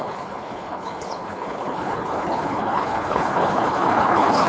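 Steady outdoor rushing noise of distant vehicles, dipping about a second in and swelling again near the end, with a few faint bird chirps.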